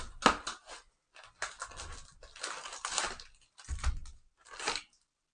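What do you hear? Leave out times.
A Panini Prizm football card hobby box being torn open and its foil-wrapped packs pulled out: a run of irregular tearing, crinkling packaging noises with short gaps between them.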